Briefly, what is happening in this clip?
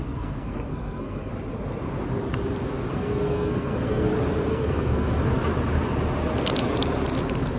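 A small cardboard bubble-gum box being opened and handled.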